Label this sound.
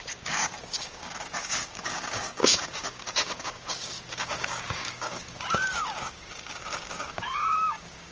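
kitten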